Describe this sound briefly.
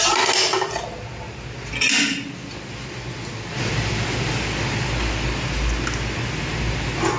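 A steel spatula clinking and scraping against an aluminium kadai as fried okra is served.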